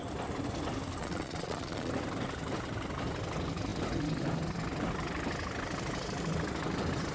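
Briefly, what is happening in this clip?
Passenger coaches rolling by with a steady squeal from the wheels.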